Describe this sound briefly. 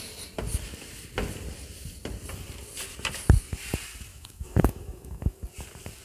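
Handling noise on a phone microphone as it is carried: rustling with scattered, irregular clicks and knocks.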